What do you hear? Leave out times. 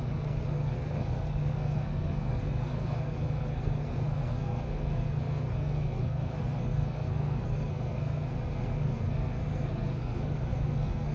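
Steady low mechanical hum of room equipment and air handling, with a faint steady higher tone over it and no distinct events.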